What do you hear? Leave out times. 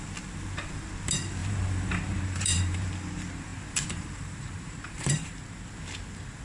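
Irregular sharp clicks and taps, about a dozen, of a wooden skewer knocking against a takoyaki grill pan and a ceramic plate as cooked takoyaki balls are lifted out and set down.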